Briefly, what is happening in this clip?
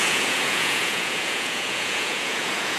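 Ocean surf breaking and washing against a rock revetment.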